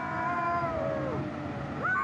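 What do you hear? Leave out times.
Kittens meowing.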